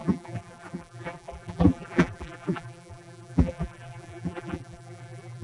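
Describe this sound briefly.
Soccer ball being kicked and juggled on a carpeted floor: irregular soft thumps of foot-on-ball touches and footfalls.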